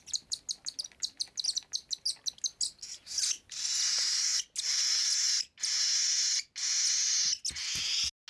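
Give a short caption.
Three-week-old cockatiel chicks food-begging while being hand-fed.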